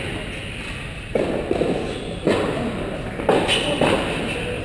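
Tennis ball being struck by rackets and bouncing on an indoor court: sharp knocks about a second apart, the loudest about halfway through, echoing in the large hall.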